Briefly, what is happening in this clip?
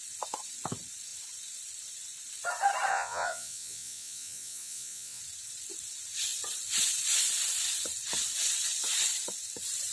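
Food sizzling in hot oil in a steel wok.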